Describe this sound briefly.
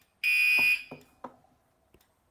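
Gentex Commander 3 fire alarm horn-strobe sounding the temporal-three evacuation pattern.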